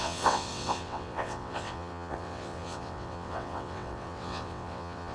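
A spoon knocking and scraping against a pot while ground beef and sausage brown in it, with several sharp irregular knocks in the first two seconds or so and a faint steady sizzle underneath.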